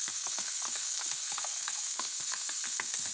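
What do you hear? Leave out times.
Diced red onion tipped into hot olive oil in a pot, frying with a steady sizzle and many small crackles as the pieces land in the oil.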